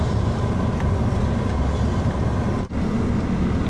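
Car interior noise: a steady low rumble of engine and road heard from inside the cabin, with a brief cut-out about three quarters of the way through.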